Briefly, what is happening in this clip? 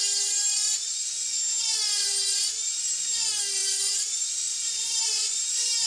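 Dremel 4000 rotary tool running through its flex shaft, with a burr carving soft driftwood: a steady high-pitched whine.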